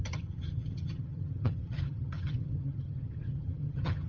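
A few light clicks and taps, as of things handled and set down on a work table, over a steady low rumble.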